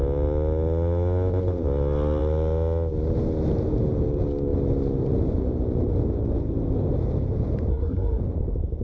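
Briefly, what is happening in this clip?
KTM Duke motorcycle with the baffle removed from its exhaust, running loud.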